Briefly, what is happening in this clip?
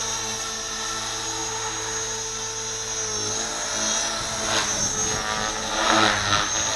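Gartt 450L electric RC helicopter in 3D flight: a steady motor whine under the buzzing chop of its rotor blades.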